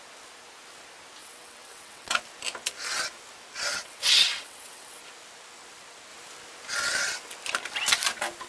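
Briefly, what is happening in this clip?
Olfa 45 mm rotary cutter blade rolling through fabric against a cutting mat as a border strip is trimmed along a ruler.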